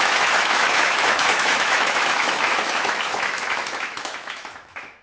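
Applause, a dense clatter of many hands clapping, that fades out over the last second and a half and stops about five seconds in.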